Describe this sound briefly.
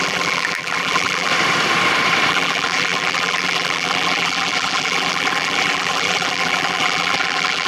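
Fordson Dexta tractor's three-cylinder diesel engine running steadily under load while pulling a plough, growing gradually louder.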